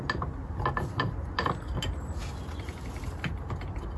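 A few faint, irregular light clicks and taps as new Mintex brake pads are handled and pushed into a Ford Fiesta's front brake caliper.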